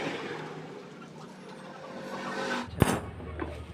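Road traffic noise swelling and fading, like vehicles passing by, with a single sharp knock about three seconds in.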